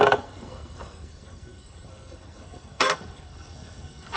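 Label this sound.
cooler lid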